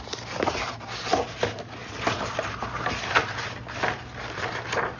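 Picture books being handled: irregular rustling, brushing and soft scraping of paper pages and covers being shuffled and flipped.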